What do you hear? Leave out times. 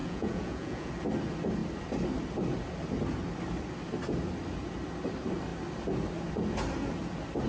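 Plastic play balls knocking and clattering again and again, over a steady rumbling background and voices.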